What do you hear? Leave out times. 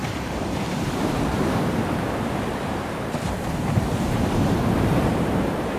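Sea surf washing onto a sandy beach, a steady rushing noise, with wind on the microphone.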